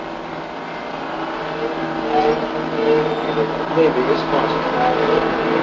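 A steady engine hum that slowly grows louder, with faint, muffled voices over it.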